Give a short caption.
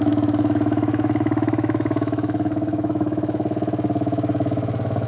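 Craftsman DLT 3000 garden tractor engine running loudly through a straight-pipe exhaust at a steady speed.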